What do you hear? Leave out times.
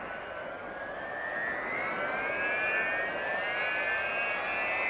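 Ilyushin Il-76 jet freighter on approach with its landing gear down, its four Soloviev D-30KP turbofans whining over a steady roar.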